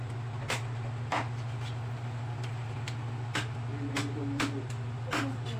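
Meat cleaver chopping raw chicken on a wooden cutting board: about six sharp, unevenly spaced chops, over a steady low hum.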